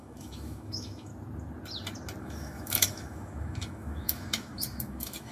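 Small birds chirping now and then, with scattered sharp clicks and taps as a screwdriver works a joint in a black plastic pipe frame.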